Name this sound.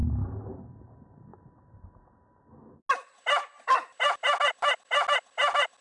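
dog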